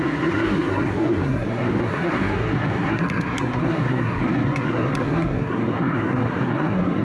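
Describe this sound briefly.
A car driving at highway speed, heard from inside the cabin.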